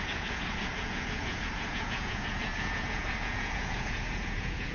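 Diesel locomotive on the rear of a passing train of coaches, its engine running with a steady low rumble along with the train's running noise on the rails.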